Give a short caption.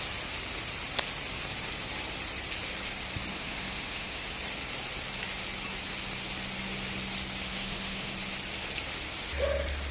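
Rain falling steadily, with a few sharp single taps standing out.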